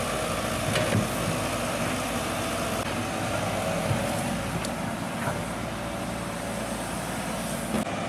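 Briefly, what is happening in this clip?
Diesel engine of a Caterpillar tracked excavator running steadily as it digs mud, with a few light knocks.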